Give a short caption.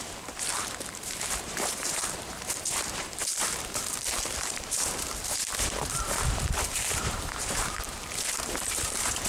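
Footsteps on dry leaf litter and twigs along a forest path: an uneven run of crackles and rustles.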